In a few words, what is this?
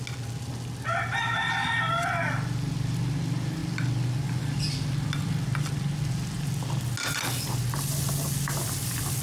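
rooster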